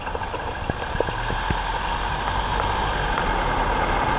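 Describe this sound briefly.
A car rolling slowly, heard from inside the cabin: a low steady rumble of engine and tyres with scattered small ticks and clicks.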